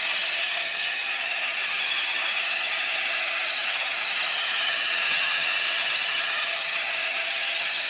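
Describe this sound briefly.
Corded Craftsman electric chainsaw running steadily with a loud, high whine, its chain tip scraping lines into sheet ice.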